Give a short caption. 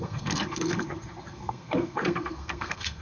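Cooking clatter: a ladle knocking and scraping against a metal wok and potato chunks tipped in from a plastic basket, as irregular clicks and knocks.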